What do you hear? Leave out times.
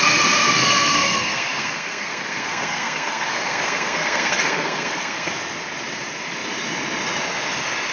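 A freight train runs past, led by Pacific National NR class diesel-electric locomotives.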